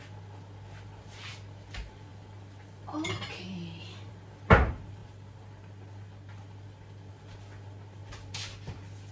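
Dishes and utensils clinking and knocking as kitchenware is handled, with one sharp, loud knock about four and a half seconds in, over a steady low hum.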